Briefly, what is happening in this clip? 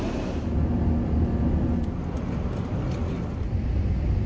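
Airbus A380 cabin noise heard from a window seat over the wing: a steady engine roar and low airframe rumble.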